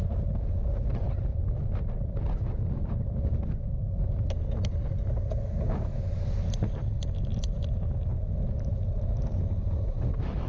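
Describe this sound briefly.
Wind buffeting the microphone of a bicycle-mounted camera while riding at speed: a steady, loud low rumble, with a constant hum and scattered small knocks from the bike running over the road.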